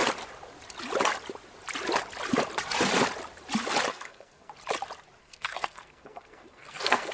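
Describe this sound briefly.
Small lake waves lapping against rocks.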